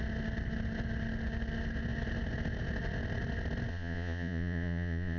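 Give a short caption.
Formula Enterprises 2 (FE2) open-wheel race car engine heard onboard at high revs with wind rush, shifting up through the gears under full throttle.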